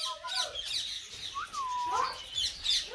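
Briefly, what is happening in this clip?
Lutino Indian ringneck parakeet calling at night.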